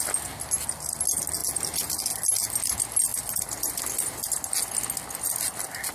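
Dog collar tags and leash clips jingling as four Cairn Terriers walk on leashes: a busy run of small metallic clinks that thins out near the end.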